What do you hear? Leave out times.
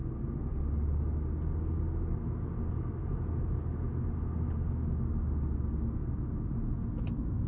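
In-cabin sound of a Volkswagen Golf 8 driving at town speeds, its 1.5 TSI four-cylinder petrol engine and tyres making a steady low rumble that swells in stretches under load.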